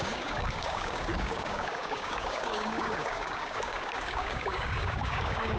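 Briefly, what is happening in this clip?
Steady rushing of flowing river water, with a low rumble under it.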